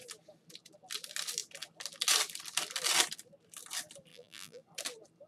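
A trading-card pack wrapper being torn open and crinkled by gloved hands. The loudest ripping comes between about a half and three seconds in, followed by a few shorter crinkles.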